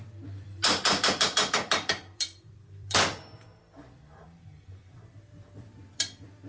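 A quick, even run of about ten sharp metallic taps lasting about a second and a half, then a single louder hit about a second later, and a few lighter clicks near the end, over a steady low hum.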